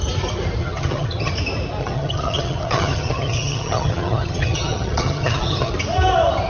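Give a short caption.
Badminton rackets smacking the shuttlecock at irregular intervals across several courts, with a background of voices in a large sports hall.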